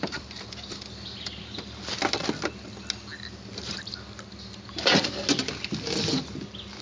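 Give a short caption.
Knocks and rattles of fishing gear and a landing net against a metal boat.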